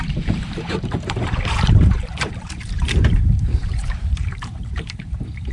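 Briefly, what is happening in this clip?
Wind buffeting the microphone on a small outrigger fishing boat at sea, with scattered knocks and clatter of handling on the boat.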